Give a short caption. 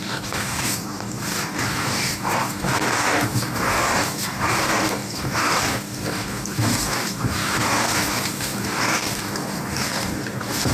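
A gloved hand kneading flour into a wet, oily dough in a plastic bowl.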